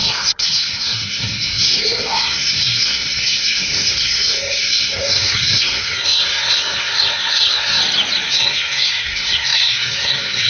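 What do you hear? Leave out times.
Many small birds chirping rapidly and continuously over a steady hiss, with a few longer curving calls.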